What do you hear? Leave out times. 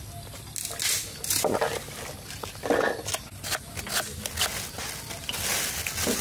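A cleaver chopping crisp water spinach stems on a wooden cutting board: irregular sharp crunchy chops.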